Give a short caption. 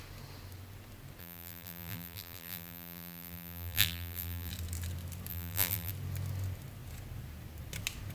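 Small clicks and scrapes of fingers and a metal pry tool working the display glass loose from a Sony Xperia Z5's frame.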